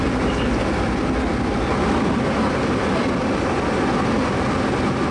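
Steady running noise of a river cruise boat under way: a low engine drone mixed with wind across the open deck.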